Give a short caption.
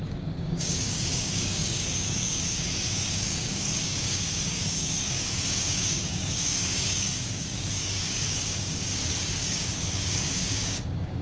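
Gravity-feed spray gun hissing as compressed air atomises clearcoat.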